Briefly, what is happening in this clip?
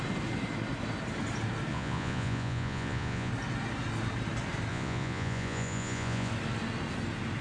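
Double-stack intermodal container train rolling past close by: a steady, unbroken noise of steel wheels on rail, with a strong low hum underneath.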